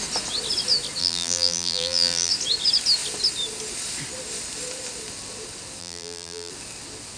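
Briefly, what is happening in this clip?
A thick steak sizzling steadily as it sears on the grill of a steel Firebox stove.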